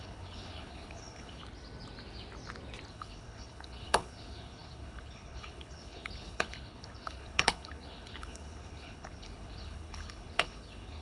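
Metal spoon stirring a thick stew in a stainless steel pot, clinking sharply against the pot about five times, the loudest two near the middle. Underneath there is a low steady rumble and faint bird chirps.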